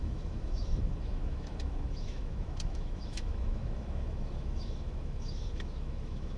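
Metal poles of a folding camp chair frame clacking against each other and clicking into the hub as the frame is opened out: a few sharp clicks with some rustling, over a steady low rumble.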